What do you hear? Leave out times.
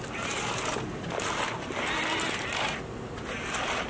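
Electric gear motors of a Huina remote-control toy excavator whirring in several short bursts as its arm and tracks are driven, the whine rising and falling in pitch.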